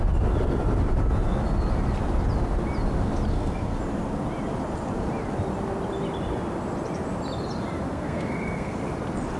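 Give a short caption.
Lakeside park ambience: small birds chirping now and then over a steady background hum.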